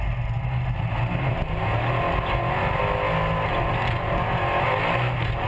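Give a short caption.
Formula Offroad buggy's engine running hard under load, heard loud and steady from inside the open cockpit, mixed with the rattle and rumble of the car working over rough dirt.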